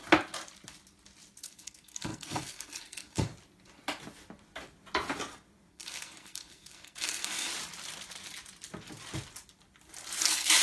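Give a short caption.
Plastic wrapping crinkling and cardboard packaging rustling as a label printer is lifted out of its box and unwrapped, in irregular handling noises with a few sharp knocks.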